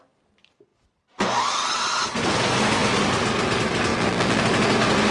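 Tecumseh 10 hp Snow King single-cylinder snowblower engine being started with its new 120 V electric starter: about a second in, the starter cranks with a rising whine, then the engine catches about a second later and runs steadily at a constant pitch.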